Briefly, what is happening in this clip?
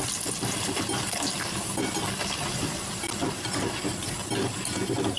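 Raw banana slices deep-frying in hot oil in a kadai.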